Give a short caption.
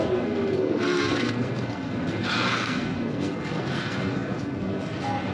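A motor vehicle engine running, its pitch wavering up and down.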